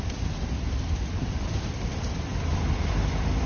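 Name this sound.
car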